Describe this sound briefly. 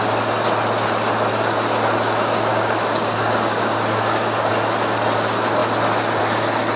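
Heavy farm machinery running steadily at constant engine speed: a steady low engine hum under an even mechanical noise.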